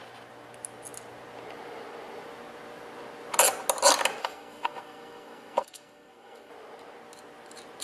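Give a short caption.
Small metal hardware handled by hand on a workbench: nuts, bolts and a wrench clicking and clinking against each other and against a 3D-printed plastic carriage.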